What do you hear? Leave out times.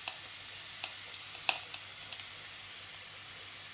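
Fried aubergine in a pan of hot spiced gravy, sizzling faintly with scattered crackling pops, slowly dying down.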